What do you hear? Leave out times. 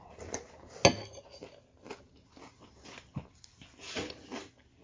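Crunching and chewing of Cheerios cereal in milk, with a metal spoon clinking against a glass bowl.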